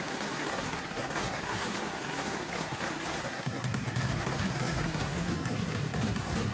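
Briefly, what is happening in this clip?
Mascletà firecrackers (masclets) exploding so thickly that the bangs merge into one loud, continuous rumble, typical of the ground-shaking 'terremoto' finale.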